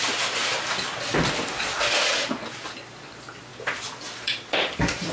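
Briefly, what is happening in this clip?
Close-up eating sounds: chewing and wet mouth noises.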